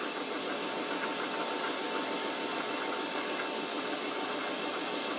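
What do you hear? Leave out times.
Metal lathe running steadily, its cutting tool taking a cut in the face of a spinning brass workpiece. The sound is a constant mechanical whir with a faint steady whine.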